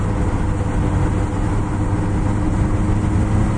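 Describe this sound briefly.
1978 Kawasaki KZ1000's air-cooled inline-four running under way, with heavy wind rush over the microphone.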